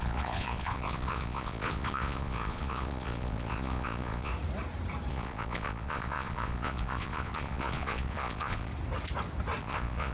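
A dog panting in quick, even breaths over a low steady rumble.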